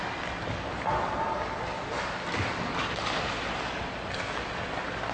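Rod-operated table hockey game in play: scattered plastic clicks and knocks of the puck and the player figures, over a steady rattle of the control rods.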